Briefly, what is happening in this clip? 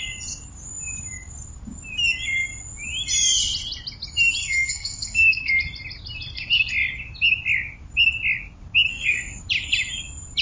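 Several wild songbirds chirping and singing over one another.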